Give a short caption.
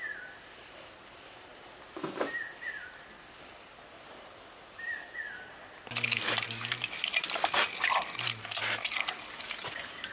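A steady high-pitched buzz with a few short chirps.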